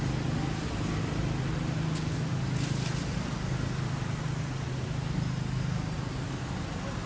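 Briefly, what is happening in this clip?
A steady low engine hum, like a vehicle idling or running close by.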